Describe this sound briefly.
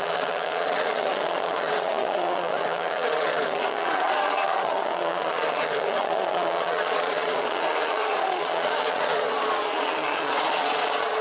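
A train of GT race cars passing one after another at racing speed, several engines heard at once with their notes continually rising and falling as each car approaches and goes by.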